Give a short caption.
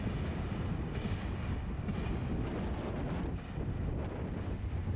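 Intermodal freight train rolling past, its wheels clicking over the rail joints.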